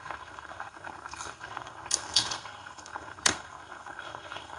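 Pot of curry laksa noodle soup bubbling at a steady boil, with a few sharp clicks over it.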